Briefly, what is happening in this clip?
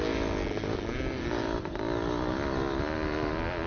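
Vintage race car engine running hard, its pitch rising and falling again and again as it revs up through the gears and drops back for corners.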